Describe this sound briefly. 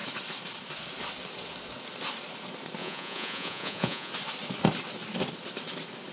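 Crumbled chhana cooking in ghee in a nonstick pan, stirred and scraped with a spatula. It starts with a few light taps.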